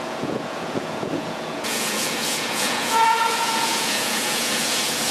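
A steady hum, then a loud, even hiss cuts in abruptly about one and a half seconds in. A brief two-note whistle-like tone sounds over the hiss about three seconds in.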